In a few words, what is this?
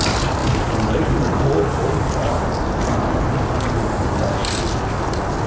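spray paint can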